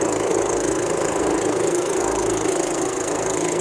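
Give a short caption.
A small motorboat engine running steadily.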